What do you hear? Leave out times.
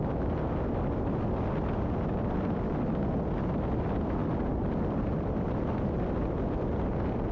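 Wind buffeting the microphone and road noise from a moving car, a steady, even noise with no distinct events.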